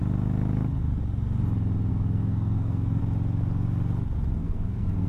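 A Harley-Davidson Low Rider ST's 117 cubic inch Milwaukee-Eight V-twin engine running under way. The engine note climbs, breaks and settles lower about a second in, and changes again after about four seconds, as the rider shifts through the gears.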